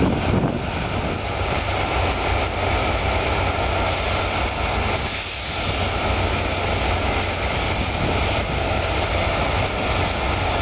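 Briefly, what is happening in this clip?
Plasser & Theurer 08-275 ballast tamping machine at work.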